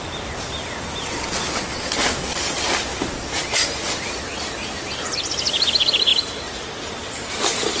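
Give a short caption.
A songbird sings two fast trills of short, high notes that slide downward.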